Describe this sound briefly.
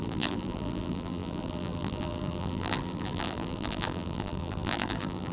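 JCB 3DX backhoe loader's diesel engine running steadily as the rear backhoe arm digs.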